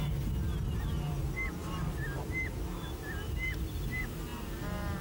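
A herd of wildebeest grunting and calling over one another, with a steady low rumble underneath and short chirps repeating higher up.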